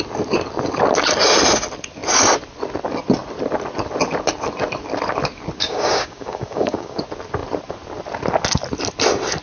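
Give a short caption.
Close-miked eating of jjapaghetti black-bean noodles.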